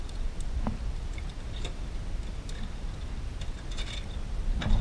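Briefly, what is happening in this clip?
Cooked blue swimmer crab being pulled apart by hand: small scattered clicks and cracks of shell.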